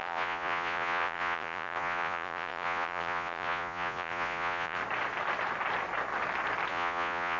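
Audience applause: a dense, steady clapping.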